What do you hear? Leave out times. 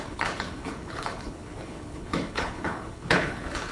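A snowmobile's plastic side cowling being snapped back into place: a series of separate plastic knocks and clicks as the panel is pressed and latched onto the machine.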